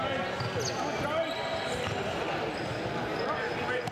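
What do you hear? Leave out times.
Players' shoes on a hardwood sports-hall floor: running footfalls, knocks and several short high squeaks, under continuous chatter and shouts from players and spectators in a large echoing hall.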